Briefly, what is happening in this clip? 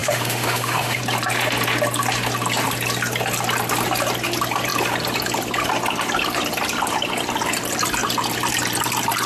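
Water trickling and splashing steadily in a paludarium's water feature, over a low steady hum.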